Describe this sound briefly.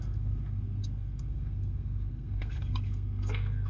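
Light clicks and handling noise from a tape measure and a beaded bracelet being laid out and lined up, over a steady low hum.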